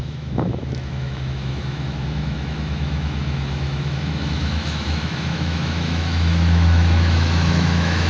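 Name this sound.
diesel train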